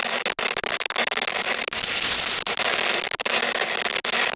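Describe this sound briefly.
Freight train passing at speed.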